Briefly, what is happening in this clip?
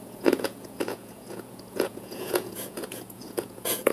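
Close-up biting and chewing of hard, chalky chunks of an arrowroot starch mixture, with irregular crisp crunches.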